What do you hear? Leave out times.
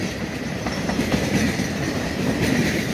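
Freight cars of a mixed freight train rolling past at close range: a steady rumble of steel wheels on rail.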